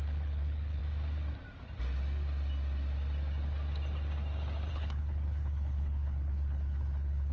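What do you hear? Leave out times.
Heavy diesel engine of earthmoving machinery running steadily with a deep drone.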